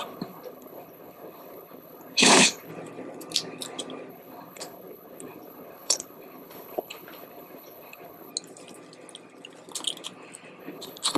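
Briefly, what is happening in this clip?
Close-miked eating of boiled crawfish: crunching and chewing.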